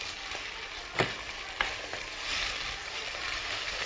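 Water being poured from an electric kettle into a pot of tomato sauce on the heat, a soft hiss that swells about halfway through, with a sharp knock about a second in.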